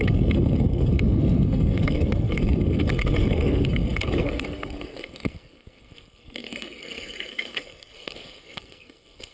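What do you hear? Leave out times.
Mountain bike riding fast along a dirt trail, heard through an action camera: heavy wind rumble on the microphone with sharp clicks and rattles over bumps.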